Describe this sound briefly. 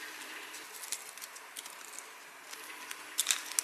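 Dry gim (seaweed sheet) crackling and crinkling as a gimbap roll is pressed and rolled by hand. Later a knife slices through the roll's crisp seaweed wrapper in quick runs of crackles.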